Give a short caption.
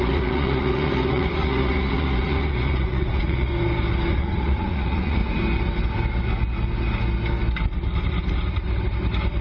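Race car engine heard from inside the cockpit, running hard under load at speed, its pitch falling and rising as it goes through the rev range.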